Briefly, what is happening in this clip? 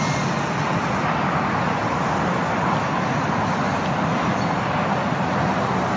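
Wind blowing on the microphone.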